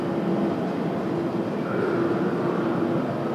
London, Stratford UK - Stratford, London Train Station - National Rail
Shotgun mic recording in Stratford Station, Freight Trains and Passenger Trains passing through the station. Very cold day.